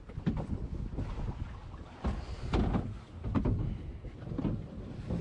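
Wind buffeting the microphone on a small boat at sea, in uneven gusts, with a few short knocks.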